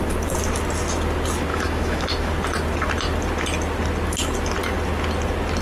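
A person chewing a mouthful of frozen cheesecake that has thawed slightly, close to the microphone. Scattered small clicks and mouth smacks run throughout over a steady low hum.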